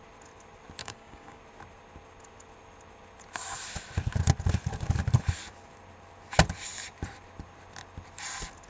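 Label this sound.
scraping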